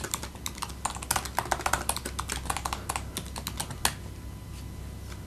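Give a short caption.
Typing on a computer keyboard.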